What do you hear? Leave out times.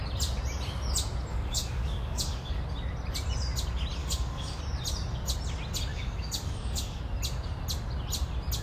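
Outdoor ambience.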